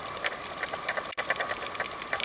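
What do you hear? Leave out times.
Underwater reef ambience: a dense, irregular crackle of many tiny clicks, the sound of snapping shrimp on a shallow coral reef, over a steady faint tone.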